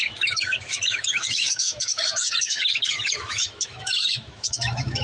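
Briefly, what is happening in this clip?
A flock of budgerigars chattering, a dense, continuous mass of high chirps and warbles.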